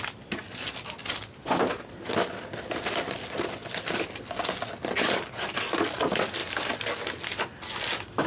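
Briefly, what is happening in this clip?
Cellophane wrapping and foil card packs of a Panini WWE Select hobby box crinkling and tearing as the box is opened and the packs handled.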